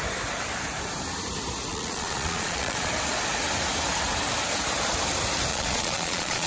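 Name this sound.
fountain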